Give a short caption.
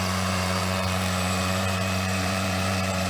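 Backpack mist-blower's small two-stroke engine running steadily at working speed while it blows granular fertiliser out through its tube.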